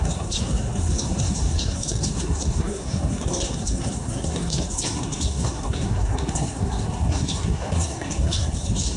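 Steady rain with a rush of running water, and scattered drops tapping sharply.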